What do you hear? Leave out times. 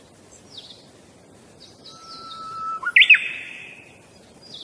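Songbirds chirping.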